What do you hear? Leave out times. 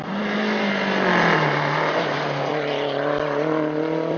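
Rally car engine at high revs on a gravel stage, its pitch dropping and climbing again several times as the driver shifts gear and lifts, over a steady hiss of tyre and gravel noise.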